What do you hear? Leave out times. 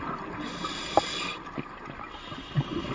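Scuba diver breathing through a regulator underwater.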